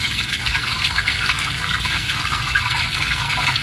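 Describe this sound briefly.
Water gushing steadily out of a pipe outlet and splashing into a concrete drain pit: the line is running freely with its blockage cleared.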